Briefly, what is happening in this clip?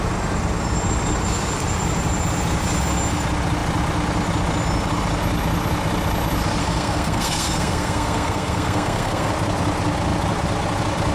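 City street traffic: a diesel coach and other vehicles driving past.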